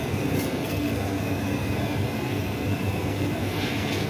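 Double-chamber popcorn roaster machine running, its drum turning with a steady mechanical rumble and hum and some light rattling near the end.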